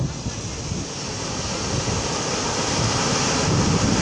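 Sea surf breaking and washing up a pebble beach, the rush growing louder from about one and a half seconds in. Wind rumbles on the microphone.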